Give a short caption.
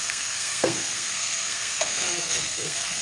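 Sausage meat sizzling as it fries in a stainless steel pan, stirred by hand, with a few short knocks of the utensil against the pan.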